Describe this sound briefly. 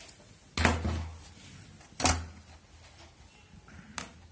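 Clear plastic ruler shifted about on a notebook page by hand: a few knocks and scrapes.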